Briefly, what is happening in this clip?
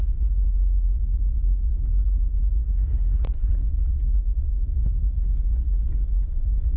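Jeep Wrangler JK driving slowly over a dirt track: a steady low engine and road rumble.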